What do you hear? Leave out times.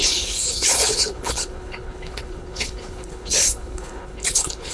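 Close-miked eating of roast chicken off the bone: wet mouth clicks and smacks of biting and chewing, with a few longer slurping bursts, over a faint steady hum.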